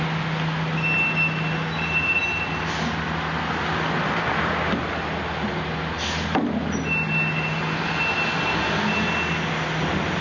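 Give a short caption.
Freightliner rear-loading recycling truck's diesel engine running steadily.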